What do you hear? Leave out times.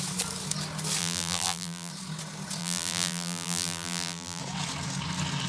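Wet sand-cement lumps crushed and crumbled by hand into water: repeated crunching and crackling as the lumps break, with grit pouring and splashing into the water. A steady low hum runs underneath.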